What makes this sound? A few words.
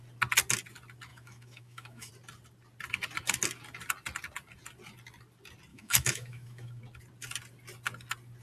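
clicks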